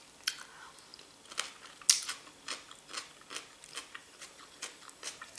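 Close-up eating sounds: chewing a mouthful of fresh vegetable salad, a run of irregular small wet clicks and crunches, with a metal fork picking through the salad on the plate.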